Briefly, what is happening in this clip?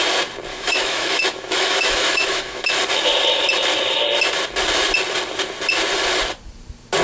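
Phone ghost-hunting app playing a steady radio-static hiss with regular faint blips.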